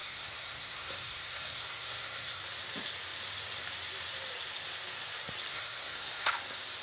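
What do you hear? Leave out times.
Sliced native bitter gourd, tomato and onion sizzling steadily in a hot wok, the fish sauce just added to the pan.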